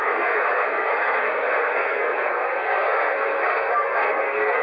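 Cobra 148 GTL CB radio's speaker hissing with steady static while receiving a distant station, faint wavering voice traces buried in the noise.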